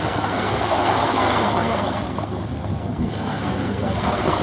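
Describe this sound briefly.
Small sea waves washing on the shore, a steady rushing wash, with indistinct distant voices of people on the beach.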